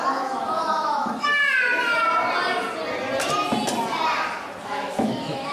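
Many young children's voices at once, loudest about one and a half seconds in, with a few sharp knocks in the second half.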